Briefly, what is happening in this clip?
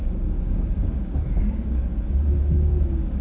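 Car driving, heard from inside the cabin: a steady low rumble of engine and road noise.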